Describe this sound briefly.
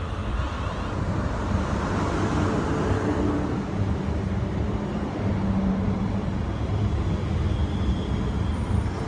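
South West Trains electric multiple unit running past along the platform.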